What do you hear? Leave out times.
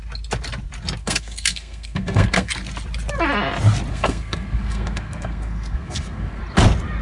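Car keys jangling with a string of small clicks and knocks as a person climbs out of a 1997 Honda Accord. Two sharp clunks from the door.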